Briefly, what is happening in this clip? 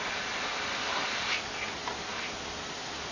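Steady faint hiss of room noise, with no distinct event.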